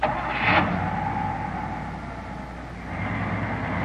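A car engine starts with a sudden catch and then runs steadily, easing off slightly midway and picking up again toward the end.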